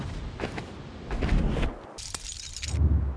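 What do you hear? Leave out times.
Footsteps crunching on a dirt forest trail, a crackle of repeated sharp clicks.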